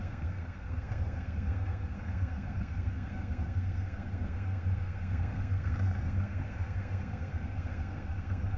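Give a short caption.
Water rushing and splashing along the hull of a heeled keelboat sailing through chop, under a steady low rumble of wind buffeting the microphone.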